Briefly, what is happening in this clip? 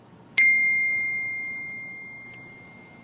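Smartphone chat sounds: a quick run of about a dozen short beeping ticks as a message is typed.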